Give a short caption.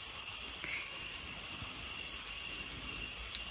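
Night insect chorus.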